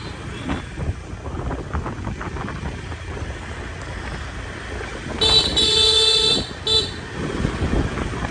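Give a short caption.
Motorbike horn.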